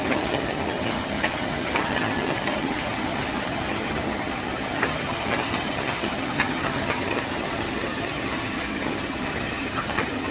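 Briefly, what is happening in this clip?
Steady hiss of steam from the standing SNCF 241P Mountain-type steam locomotive 241P17, with scattered light clicks and knocks.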